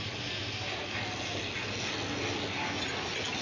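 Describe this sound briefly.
Dockyard work sounds: a steady background noise.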